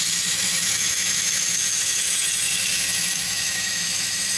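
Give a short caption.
Belt grinder running with its abrasive belt grinding a forged steel knife blade made from a scrap bearing: a steady motor hum under a loud hiss of grinding. The sound changes abruptly a few times.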